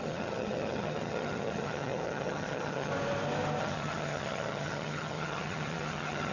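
High-powered countertop blender motor running steadily while blending thick cashew cream, with a tamper pressed through the lid to keep the thick mix turning. It gets a little louder about three seconds in, then eases slightly.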